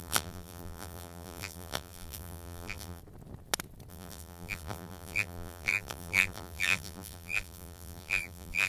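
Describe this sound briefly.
Mouse squeaking and scratching.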